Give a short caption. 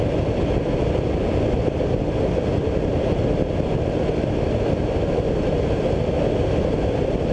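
Ultralight trike's engine and rear pusher propeller running steadily in cruise flight, a continuous drone mixed with wind rushing over the microphone.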